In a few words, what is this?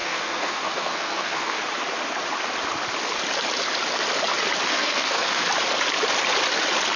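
stream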